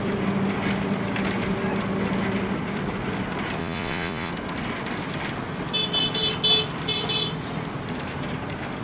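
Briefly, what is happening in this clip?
Road traffic heard from a moving vehicle: a steady engine hum and road noise.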